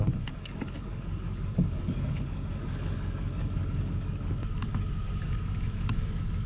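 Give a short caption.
A steady low rumble, as of wind buffeting the microphone outdoors. A handful of sharp knocks and taps come from eating at a wooden picnic table.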